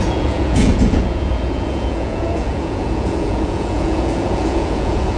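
R-type low-floor tram running, heard from on board: a steady rumble of wheels on rail with one sharp clunk about half a second in.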